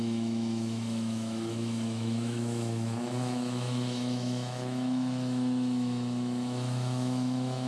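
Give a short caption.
Small pickup truck's engine held at high revs as it spins donuts on wet pavement, the rear wheels spinning under power.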